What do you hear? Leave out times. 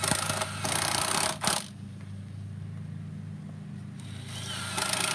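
Cordless drill driving screws into a wooden frame.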